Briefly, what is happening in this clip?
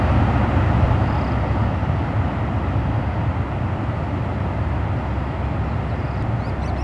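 Steady outdoor rushing noise with a low rumble underneath.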